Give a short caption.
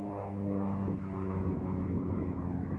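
OV-10 Bronco's twin turboprop engines and propellers droning steadily during a display pass.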